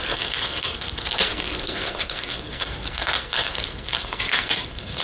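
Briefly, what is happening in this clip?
Black heat-transfer vinyl being weeded by hand: excess vinyl peeled away from its clear plastic carrier sheet, with irregular crinkling and small sharp crackles.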